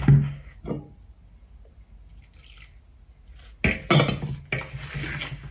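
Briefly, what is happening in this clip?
A spoon stirring and slapping a wet mixture of shredded zucchini and flour in a plastic mixing bowl, in repeated squelching strokes.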